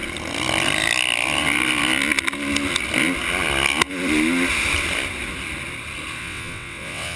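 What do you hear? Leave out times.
450cc motocross bike engine revving hard under racing load, its pitch rising and dropping again and again as the rider accelerates, shifts and rolls off for corners.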